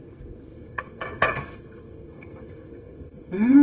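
A few light clinks of utensils against cookware about a second in. Near the end comes a woman's appreciative "mmm" as she tastes the broth, rising then falling in pitch.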